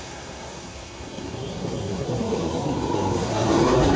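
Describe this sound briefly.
Sea waves washing in.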